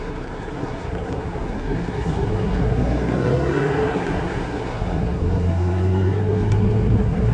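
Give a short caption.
A 1981 Citroën 2CV's small air-cooled flat-twin engine heard from inside the open-roofed cabin as the car accelerates through the gears, with wind noise.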